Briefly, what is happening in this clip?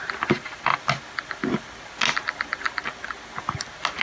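Silicone pop-it fidget toy clicking and popping under a dog's paws: irregular sharp clicks, with quick flurries of many clicks now and then.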